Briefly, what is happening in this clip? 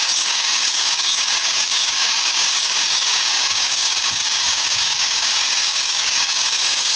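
Electric angle grinder running, its abrasive disc grinding a metal spear blade with a harsh, steady hiss.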